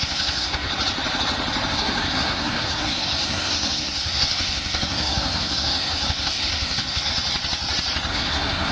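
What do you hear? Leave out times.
Homemade circular saw bench, its blade belt-driven by a stationary single-cylinder diesel engine, ripping mahogany boards.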